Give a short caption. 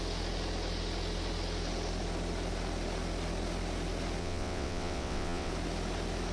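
A Swaraj 744 XT tractor's three-cylinder diesel engine working under PTO load, driving a thresher that is threshing moong. Together they make a steady, loud machine drone.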